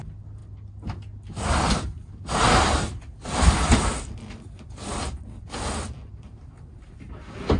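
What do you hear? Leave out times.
Metal pull-out entry step of a 2006 Jayco Jay Flight 1207 pop-up camper being slid out.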